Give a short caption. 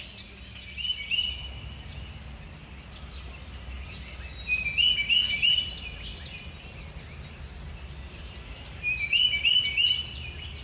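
Wild birds calling.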